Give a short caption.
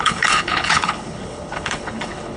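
Hard plastic parts of a vintage Powermaster Optimus Prime Transformers toy clicking and knocking as it is handled and turned over.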